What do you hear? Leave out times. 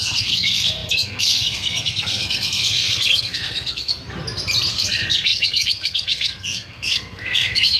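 A flock of caged lovebirds chirping and squawking together.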